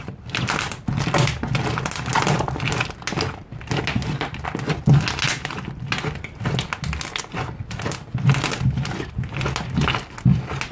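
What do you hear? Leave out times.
Thick blue slime with small beads in it, kneaded, squeezed and stretched by hand, giving dense sticky crackles and pops.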